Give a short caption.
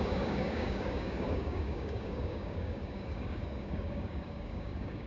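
Class 429 Stadler FLIRT 3 electric multiple unit running past close by, its wheels rumbling on the rails.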